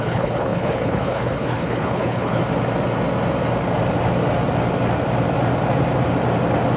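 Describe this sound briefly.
Outdoor unit of a 2012 Rheem 4-ton heat pump running in cooling mode, its compressor and condenser fan giving a steady hum.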